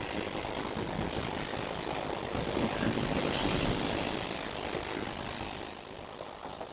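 12-car electric multiple-unit local train accelerating out of a station, its coaches passing with a steady noise of wheels on rails. The noise fades as the last coach goes by about five and a half seconds in, and a few sharp knocks come near the end.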